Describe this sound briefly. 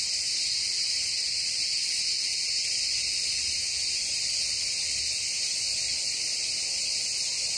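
A chorus of insects buzzing steadily at a high pitch.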